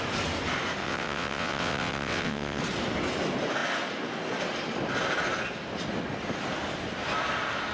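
Freight train of tank wagons rolling away over points, its wheels clacking over rail joints and switches with a steady rumble. A few short wheel squeals come about five and seven and a half seconds in.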